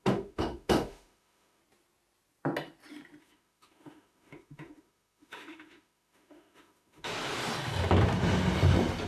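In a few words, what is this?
wooden clamps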